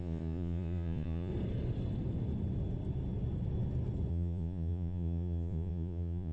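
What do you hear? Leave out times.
Drag-racing cars at full throttle down the strip.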